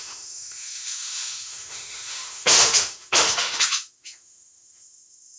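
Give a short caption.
Steady high-pitched drone of an insect chorus.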